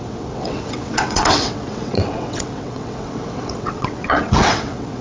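Soft, scattered clicks and handling sounds of food being wrapped by hand. About four seconds in, a soju bottle knocks against a small glass and liquor is briefly poured.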